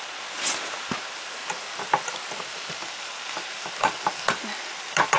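Rice and vegetables frying in a pan on a portable butane camping stove, with light scraping of a spoon, then several sharp knocks of the spoon against the pan about three and a half seconds in as the clumped rice is stirred and broken up.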